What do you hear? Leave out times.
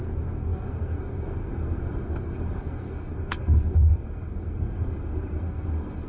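Inside the cabin of a Jaguar I-Pace electric car driving on a city street.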